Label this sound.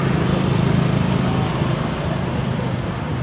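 ambient noise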